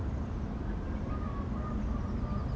Im Weedengarten, Battenberg (Pfalz), Deutschland - Hotel Hofgut Battenberg. Morning sounds in the garden
Morning sounds recorded from the windowsill on the 2nd floor facing the garden and wood behind the building.
Rheinland-Pfalz, Deutschland, 13 September 2021